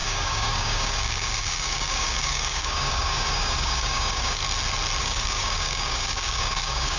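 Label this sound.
rotary tool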